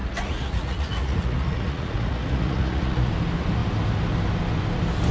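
Heavy diesel earthmoving machinery running steadily, with a sharp click about half a second in. An engine note comes through about halfway and rises in pitch near the end as the engine revs up.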